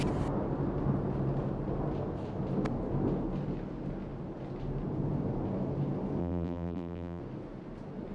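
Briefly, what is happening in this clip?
Low rumbling drone closing out the track.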